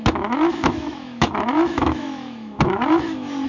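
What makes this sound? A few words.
car exhaust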